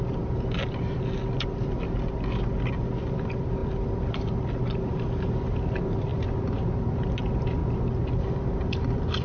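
Close-up chewing and mouth sounds of a man eating fried chicken, with short scattered clicks, over a steady low hum inside the car.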